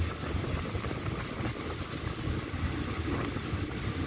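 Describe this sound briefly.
Passenger train carriage running along the line, heard at an open window: a steady rumble of wheels on the rails mixed with rushing air.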